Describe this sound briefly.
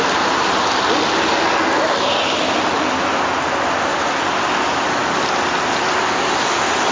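Steady rushing road noise of a stream of bicycles coasting past on a wet road: tyres hissing on wet tarmac, with no distinct single event.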